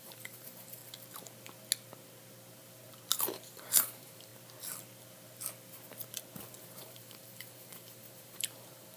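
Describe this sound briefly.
A person biting and chewing crunchy Hot Cheetos.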